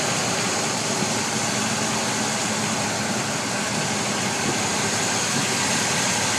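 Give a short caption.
1975 Chevrolet K5 Blazer's stock 350 four-barrel V8 idling steadily and smoothly, heard from the open engine bay.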